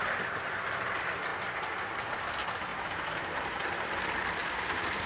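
Model trains running on the layout's track: a steady whirring running noise from the locomotives' motors and wheels, growing a little louder near the end as the trains approach.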